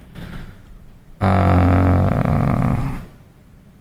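A man's voice holding a long, level 'uhh' of hesitation for nearly two seconds, starting about one and a half seconds in; otherwise quiet room tone.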